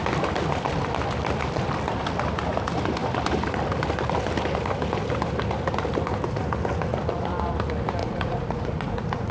Berlin, at Landwehr Canal - makeshift boat / swans
noon ambience at the canal, a makeshift boat drifting - running its engine occasionally to change position, tourist boat passes by, swans taking off flapping their feet in the water